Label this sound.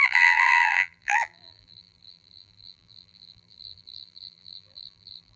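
rooster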